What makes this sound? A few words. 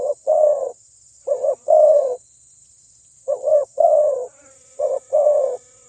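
dove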